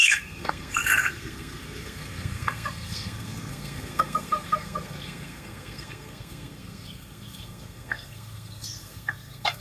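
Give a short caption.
A white black-tailed bantam hen, broody and off her eggs to feed, clucking in short repeated notes while she pecks feed off concrete with small tapping clicks.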